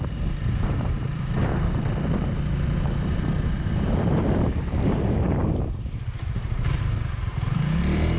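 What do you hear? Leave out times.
Honda Rebel 300's single-cylinder engine running under way.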